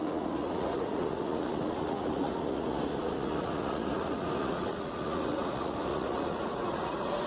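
CPTM electric commuter train running through the station: a steady, loud rumble of wheels on rail with a faint motor hum. A brighter hiss builds near the end.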